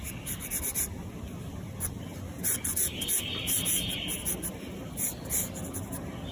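Wooden pencil sketching on paper, faint: two runs of quick short strokes, one just after the start and a longer one about halfway through.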